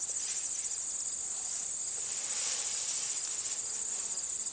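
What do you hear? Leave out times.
Steady, high-pitched chorus of meadow insects.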